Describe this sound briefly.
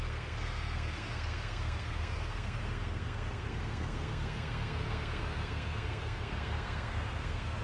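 Several diesel tractor engines (Mahindra, New Holland 3630, Powertrac and Kubota) running together in a steady, even hum as the tractors pull slowly along side by side in third gear.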